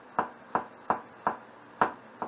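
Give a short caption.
Kitchen knife slicing a carrot on a wooden cutting board: one knock.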